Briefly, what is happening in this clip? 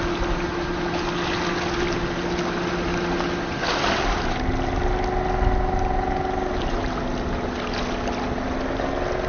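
Boat engines droning on the river: several steady tones that shift in pitch as the craft move.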